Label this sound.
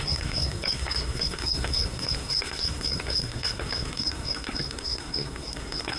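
insect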